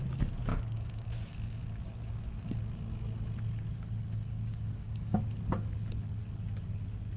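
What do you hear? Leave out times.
Brompton folding bicycle rolling along a paved path: steady tyre and wind rumble.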